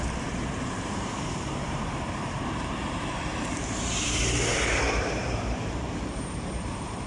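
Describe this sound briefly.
Road traffic: cars driving past on a city street as a steady rumble.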